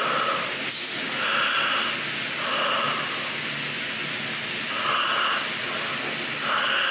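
A woman yawning: a series of short breathy inhales and exhales. There is a brief sharp sniff about a second in, and the loudest, longest breath comes near the end as her mouth opens widest.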